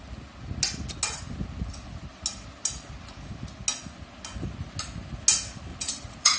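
A metal spoon clinking and scraping against a ceramic plate in a series of sharp, irregular clinks, the two loudest near the end, with close chewing underneath.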